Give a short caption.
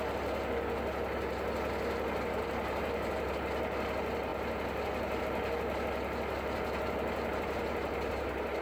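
Cummins NHC-250 inline-six diesel of an M923A1 5-ton military truck running steadily, while its air compressor builds tank pressure toward the governor's cut-out.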